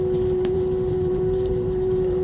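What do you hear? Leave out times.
Airbus A320's jet engines at idle thrust, heard inside the cabin over the wing while taxiing: a steady whine over a low rumble, with no change in power. A couple of faint clicks.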